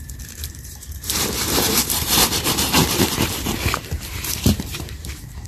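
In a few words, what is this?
plastic bag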